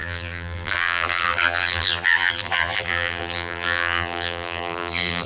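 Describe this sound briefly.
Hyacinth macaw calls: loud squawks with rising and falling pitch, coming in bursts.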